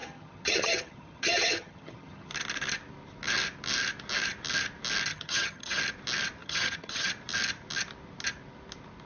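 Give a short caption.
Blue Bird 115HV servo, a conventional servo without a Hall sensor, driving its arm through full travel. Each movement gives a short burst of high-pitched motor and gear whine. The bursts come in runs.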